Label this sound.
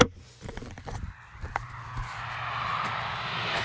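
aircraft engine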